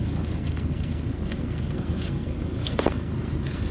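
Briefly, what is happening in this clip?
Steady low hum of an idling vehicle, with scattered light clicks and crackles.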